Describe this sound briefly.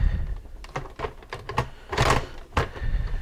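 Plastic stand of an HP Compaq 6000 Pro all-in-one being worked loose and slid off the computer's back panel.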